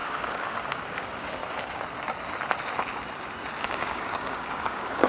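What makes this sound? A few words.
road traffic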